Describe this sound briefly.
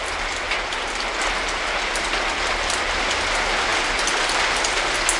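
Steady rain with scattered drop ticks, getting slowly louder.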